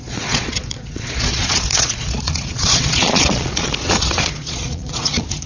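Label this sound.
leaf litter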